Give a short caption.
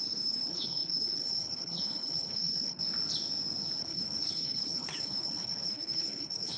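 Steady high-pitched drone of insects in the trees, one unbroken tone.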